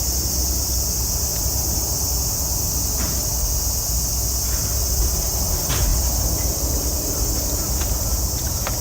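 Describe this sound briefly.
Steady high-pitched chorus of summer insects, with a low steady rumble underneath and a few faint ticks.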